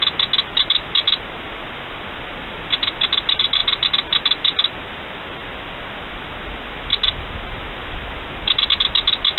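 Willie wagtail's harsh scolding chatter: rapid runs of dry, clicking chit notes, three runs of about a dozen notes each with a short double note between the second and third.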